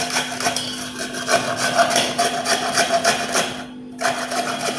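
Carrot being grated on a flat handheld steel grater: quick, repeated rasping strokes, with a brief pause about four seconds in.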